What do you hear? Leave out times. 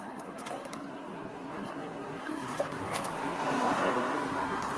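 Shallow brook water trickling and sloshing around a hand trowel as it scrapes out debris from under pipes in the stream, with scattered small clicks and splashes. The trapped water is draining through as the blockage is cleared.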